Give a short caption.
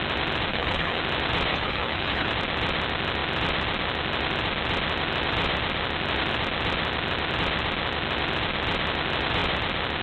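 Loud, steady static hiss with no change in it, masking anything else on the soundtrack: a fault in the recording.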